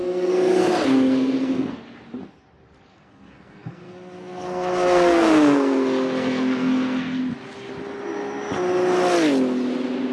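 BMW M4 GT3 race car with its 3.0-litre twin-turbo straight-six passing at speed three times. Each pass is loud, and the engine note drops in pitch as the car goes by.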